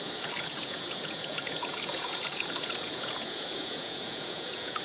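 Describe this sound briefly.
Shallow stream water trickling over rock, with scattered clicks and rustles from a banana leaf and a plastic bottle being handled.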